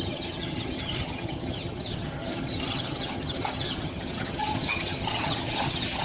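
Hoofbeats of a mare and her week-old foal moving over soft ground and grass: a scatter of dull thuds that gets louder in the second half as they come closer.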